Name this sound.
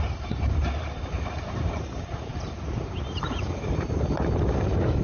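cricket bat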